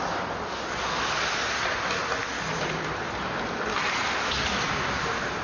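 Ice hockey game in an indoor rink: a steady, noisy wash of arena sound with no single event standing out.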